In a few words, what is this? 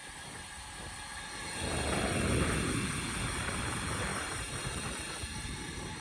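wind noise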